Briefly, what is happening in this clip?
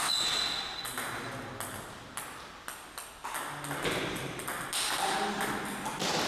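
Table tennis rallies: a celluloid ball clicking off paddles and bouncing on the table in quick strings of sharp taps.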